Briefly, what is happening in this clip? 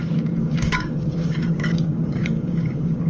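Small metal parts, screws and tools clinking and tapping on a workbench while an FPV drone's frame and prop guards are handled and fastened, in scattered clusters. A steady low hum runs underneath.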